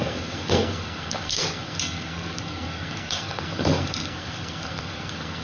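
Hands handling a cardboard trading-card box and its metal tin: a handful of separate sharp taps and clicks with brief scrapes, about one a second, the loudest about three and a half seconds in, as a small knife is brought to the box and starts cutting its seal.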